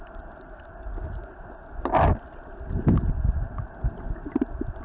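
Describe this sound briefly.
Muffled underwater noise picked up by a submerged camera: a steady hiss broken by irregular thumps and sloshing bursts.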